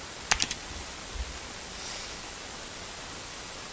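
Two quick keystrokes on a computer keyboard about half a second in, typing the last letters of a word, over a faint low background rumble.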